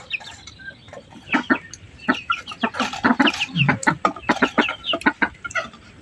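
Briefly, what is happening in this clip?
Chickens clucking in several choppy bouts, with many small clicks in between.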